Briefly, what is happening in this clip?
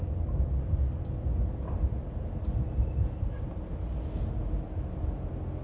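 Kawasaki-built Hong Kong Light Rail car running on the track, a steady rumble of wheels and running gear heard from inside.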